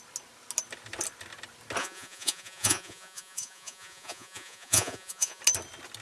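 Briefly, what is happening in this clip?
Ratchet and torque wrench working the flywheel bolts on an engine crankshaft.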